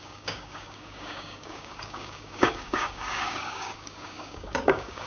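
Cleaver cutting through a glazed, bacon-wrapped smoked meatloaf, with a crackly rasp as the blade goes through and a few sharp knocks of the blade on a wooden cutting board, the loudest near the end.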